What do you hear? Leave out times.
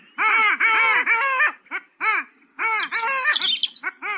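Birds calling: quick runs of short, arched, rise-and-fall notes, four or five to a burst with brief gaps between bursts, along with thin, very high chirps from another bird.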